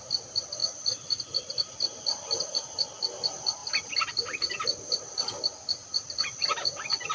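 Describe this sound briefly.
Forest ambience: a steady, high, pulsing chorus of calling insects or frogs.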